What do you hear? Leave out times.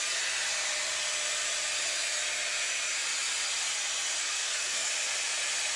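A 5-in-1 hot air styler with a round brush attachment running steadily, blowing a constant rush of air with a faint motor whine.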